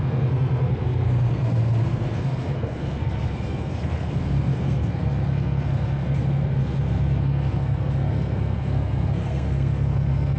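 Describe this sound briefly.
Cummins ISL9 diesel engine of a NABI 40-SFW transit bus running with a steady low drone, heard from aboard the bus.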